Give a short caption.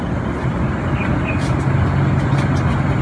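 Kolin mini split air conditioner's outdoor condenser unit starting up.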